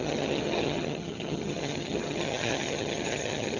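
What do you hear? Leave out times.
Rushing noise of downhill skiing: wind over the microphone and skis sliding on groomed snow.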